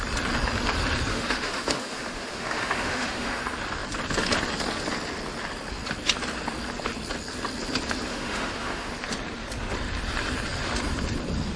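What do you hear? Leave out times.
Mountain bike riding down a bike-park trail: tyres rumbling on the ground and the bike rattling, with frequent short knocks over bumps and the noise swelling and easing as the speed changes.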